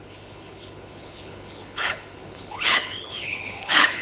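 A monkey giving three short, sharp calls about a second apart, the middle one rising into a squeal, after a couple of seconds of faint high chirps.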